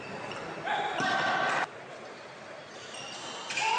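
Badminton doubles rally: racket strikes on the shuttlecock and shoe squeaks on the wooden court floor. The loudest moment is a burst of sound from about a second in that cuts off suddenly.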